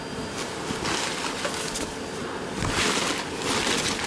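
Rustling of a long, thick-fabric dress being lifted and spread out by hand: a few soft swishes, with a dull bump just before three seconds in.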